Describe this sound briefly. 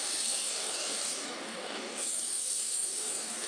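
Steady industrial machinery noise from a robotic laser welding cell.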